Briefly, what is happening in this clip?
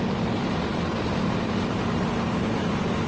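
Rice combine harvester running steadily while it cuts, its engine and cutting machinery heard close up from the machine.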